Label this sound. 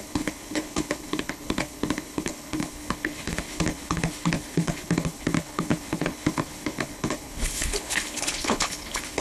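bottle tapping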